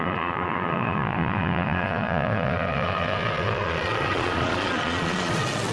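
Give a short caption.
Boeing 777 on final approach passing low overhead.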